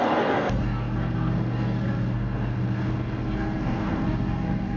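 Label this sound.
boat engine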